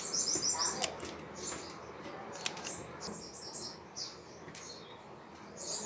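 A small bird chirping in three quick runs of short, high notes, with a few faint clicks between them.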